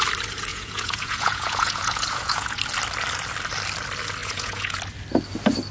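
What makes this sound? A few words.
pouring water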